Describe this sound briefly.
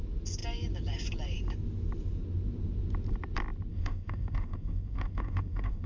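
Steady low drone of a car's engine and tyres on wet tarmac, heard from inside the cabin, with an indistinct voice talking over it.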